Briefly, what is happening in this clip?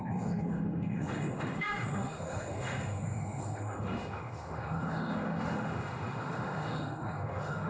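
Street ambience: a steady low rumble of traffic, with scattered faint clicks.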